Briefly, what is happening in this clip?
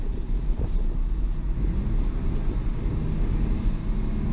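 Cabin sound of a 2007 BMW 335i at track speed: its N54 twin-turbo straight-six running steadily under the deep rumble of road and wind noise.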